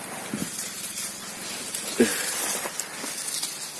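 Dry, fallen pine needles and leaves rustling and crackling underfoot as someone moves among the cardamom stalks: a soft, continuous crunchy hiss.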